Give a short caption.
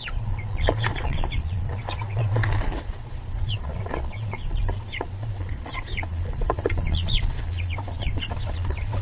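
Chickens clucking and giving short calls as they come out of the coop and down the ramp, over a steady low hum.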